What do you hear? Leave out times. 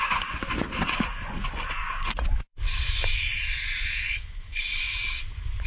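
Aerosol spray-paint can hissing in short bursts while letters are sprayed on a wall.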